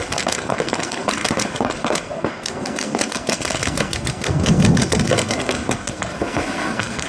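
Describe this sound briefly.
Paintball markers firing during a speedball game.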